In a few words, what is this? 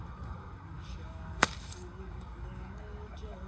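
golf shot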